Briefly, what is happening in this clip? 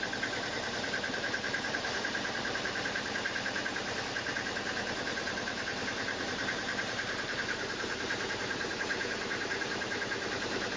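The boat's own engine running steadily while under way, a constant even drone with a fine rapid pulse.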